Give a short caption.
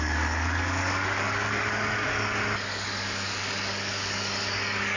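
Caterpillar D6R XL crawler bulldozer's diesel engine running hard as the machine pushes dirt.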